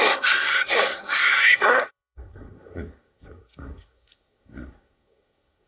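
Hippopotamus calling: a loud harsh call in several pulses, then a run of quieter, deep grunts that die away.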